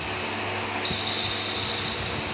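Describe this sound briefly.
CNC lathe running with a steady machine hum.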